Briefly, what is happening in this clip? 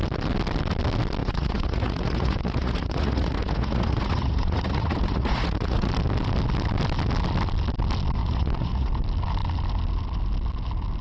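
Motorcycle running along a winding road, its engine a low drone under a loud rush of wind and road noise.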